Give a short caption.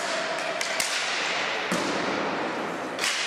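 Ball hockey play in a reverberant hall.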